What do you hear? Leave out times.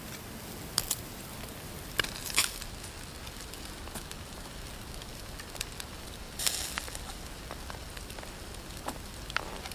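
Campfire coals crackling with a steady hiss, with scattered sharp pops and clicks as zucchini slices and cherry tomatoes are set on a wire grill grate.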